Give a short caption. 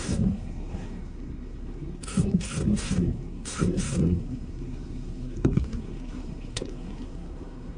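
A boat motor running steadily underneath a string of sharp knocks, scrapes and rattles as wire crab pots and bait are handled on the deck.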